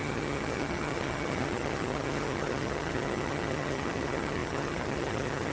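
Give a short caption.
Radio-controlled F-86 Sabre model jet in flight, heard from a camera on its canopy: a steady rush of airflow and power-unit noise.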